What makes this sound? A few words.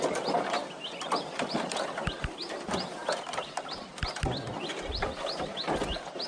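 bird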